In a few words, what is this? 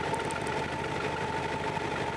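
motorcycle engine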